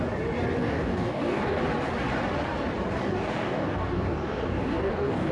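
Stainless-steel elevator doors sliding shut, their closing blended into a steady wash of background noise and distant chatter with no distinct thud at the close.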